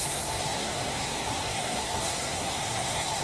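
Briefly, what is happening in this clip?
Vertical form-fill-seal packaging machine running steadily with a loud, even mechanical noise.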